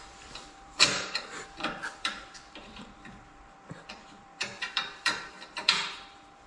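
Small open-end wrench turning a bolt on a generator's steel lift bar: irregular metallic clicks and scrapes as the wrench is worked and repositioned, a few of them louder.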